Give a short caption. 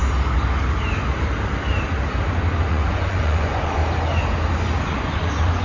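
Outdoor ambience: a steady low rumble with a few short bird chirps now and then.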